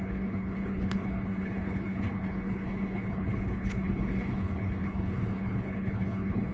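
Ultra-low-temperature freezer running with a steady electric hum: a strong low tone with a fainter high whine above it, and a few faint clicks.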